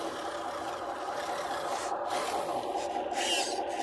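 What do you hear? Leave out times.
Radio-controlled construction model working, its small motors and gears giving a steady whir under a rough rasping, scraping noise.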